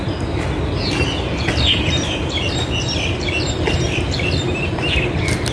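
A bird chirping in a quick run of short high notes, starting about half a second in, over a steady low background rumble.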